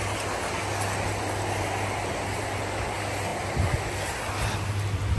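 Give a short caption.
Steady rush of churning water over a low, steady motor hum, as from a shrimp pond's paddlewheel aerator running.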